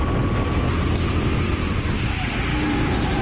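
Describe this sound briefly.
Honda GX270 single-cylinder four-stroke engine of a racing go-kart running hard, its pitch rising as it accelerates and dropping as the driver lifts for corners, over and over.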